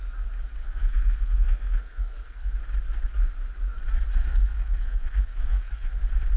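Wind buffeting the microphone of a bicycle-mounted camera while riding, a deep gusty rumble that rises about half a second in and keeps surging and easing.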